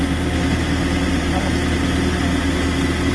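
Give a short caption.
A motor-vehicle engine idling steadily, a constant low hum, with faint voices behind it.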